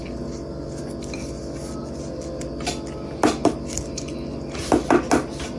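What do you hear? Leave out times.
Trading cards being handled at a table.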